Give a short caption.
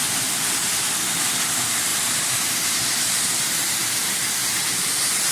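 Small waterfall splashing into a shallow pool: a steady, even rush of falling water.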